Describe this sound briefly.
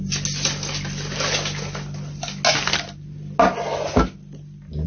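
A bowl being handled and set down: scraping and light knocks.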